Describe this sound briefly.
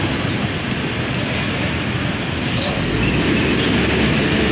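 Large open-air pyre burning, a steady rushing noise that holds without a break.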